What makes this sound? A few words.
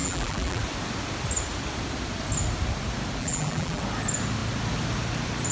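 bird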